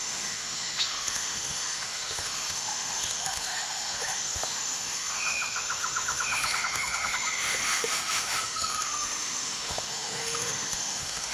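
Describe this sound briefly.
Outdoor nature ambience: birds chirping.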